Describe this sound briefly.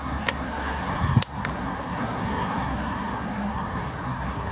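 Air rifle shooting outdoors.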